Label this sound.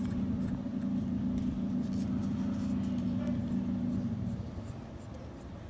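hair clipper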